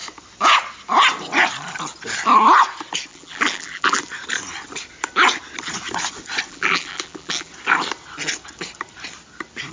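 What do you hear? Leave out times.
Several Jack Russell terriers barking and growling in rough play over a ball: a rapid run of short, sharp barks, broken by a few longer growls.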